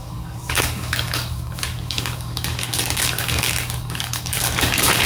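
Plastic zip-top bag crinkling and rustling as a raw steak is pushed into it by hand: faint, irregular crackles and clicks, over a steady low hum.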